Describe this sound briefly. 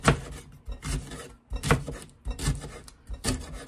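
Broad-bladed kitchen knife chopping zucchini and onion on a wooden cutting board: sharp knocks of the blade striking the board.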